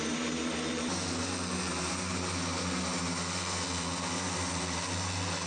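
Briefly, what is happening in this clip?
The Hexa electric multirotor aircraft's 18 motors and propellers drone steadily in a hover just after takeoff, a layered hum of several steady tones over a rushing hiss.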